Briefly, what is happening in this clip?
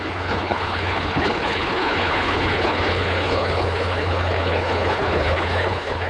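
Diesel train passing on the Sekihoku Line, its wheels clicking over the rail joints.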